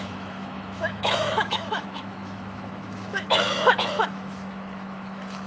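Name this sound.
cough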